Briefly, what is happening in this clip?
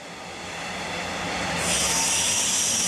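Train running on the track.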